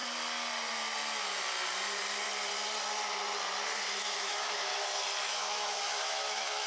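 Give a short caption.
Diesel pickup truck engine at full throttle pulling a weight-transfer sled.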